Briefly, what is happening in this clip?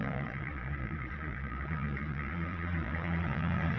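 Engine of the vehicle being driven, heard from inside the cab in slow traffic, with road noise.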